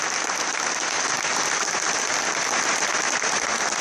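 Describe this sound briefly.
Audience applauding.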